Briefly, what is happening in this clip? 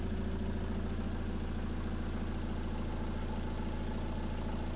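Peugeot Boxer 2.2 HDi four-cylinder diesel engine idling steadily, running well on a newly fitted timing chain.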